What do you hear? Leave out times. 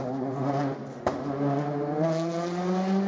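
Rally car engine accelerating hard through the gears. The pitch climbs.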